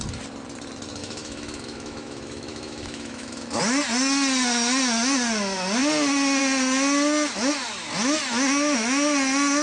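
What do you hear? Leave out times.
Two-stroke chainsaw idling.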